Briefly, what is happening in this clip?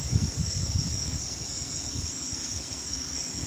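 Crickets chirring steadily on one high note.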